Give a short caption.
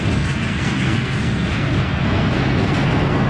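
E&F Miler kiddie coaster train rolling along its steel track, a steady loud rumble and rattle of wheels on rail.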